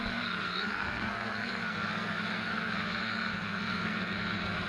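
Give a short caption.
SK450KK2 quadcopter's four brushless motors and propellers whirring in flight, heard close from a camera stuck under the frame.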